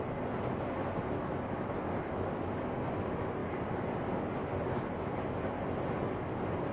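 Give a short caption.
Amtrak passenger train running at speed, heard from the back of the train: a steady, loud rumble of wheels on the rails.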